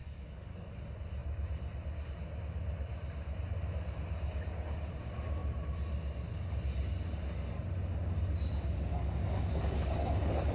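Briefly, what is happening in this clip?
M5c diesel locomotive hauling a mixed train out of a tunnel and past.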